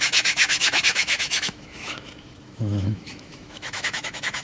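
Small wooden wedges being hand-sanded with a piece of sandpaper to take the edges off: quick back-and-forth rubbing strokes that stop for about two seconds in the middle and start again near the end.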